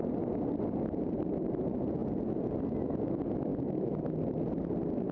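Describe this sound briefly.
Steady rush of wind buffeting the microphone of a camera riding a steel roller coaster train at speed, mixed with the train running along its track.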